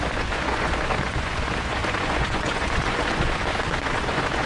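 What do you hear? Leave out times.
Steady rain, a dense even hiss dotted with many small drop ticks.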